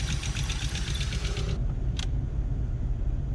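1986 VW Golf 2's 1.8 GX four-cylinder engine idling rough, chugging like a tractor and rattling the whole car, with a fast even ticking over it. About halfway the ticking drops away and the engine sounds muffled, as from inside the cabin, and a single click follows.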